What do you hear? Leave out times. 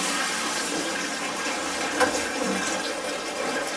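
Liquid gushing into a wooden barrel.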